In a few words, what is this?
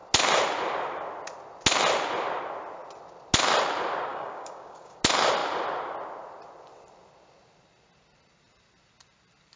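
pistol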